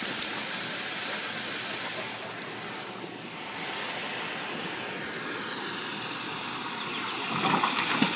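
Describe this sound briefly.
Garden hose running into a plastic kiddie pool.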